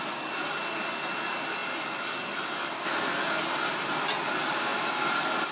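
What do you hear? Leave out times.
Steady machine noise with a faint high whine.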